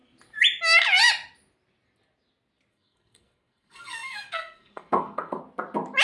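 Indian ringneck parakeet calling: a wavering, high-pitched squawk about half a second in, then after a pause a string of calls and short chattering notes, the loudest call at the very end.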